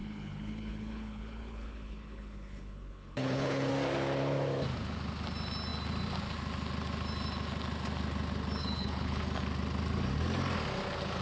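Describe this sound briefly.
Holden Colorado Z71 ute's 2.8-litre turbo-diesel engine running under load while driving on dirt tracks, in several cut-together takes.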